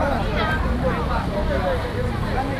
龜山區中和南路, Taoyuan City - traditional markets
Traditional market, vendors peddling, traffic sound